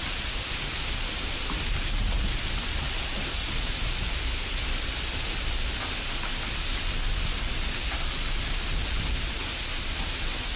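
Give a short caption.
Steady rain hiss.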